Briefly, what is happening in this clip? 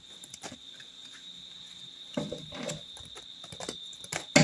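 A deck of tarot cards being shuffled by hand.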